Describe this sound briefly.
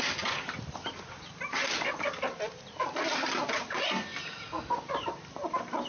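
Chickens clucking on and off, in short irregular calls with some higher chirps, loudest in a few clusters.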